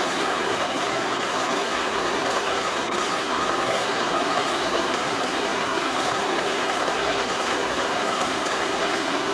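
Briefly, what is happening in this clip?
Steady mechanical running noise with a hum and a faint, evenly repeating ticking.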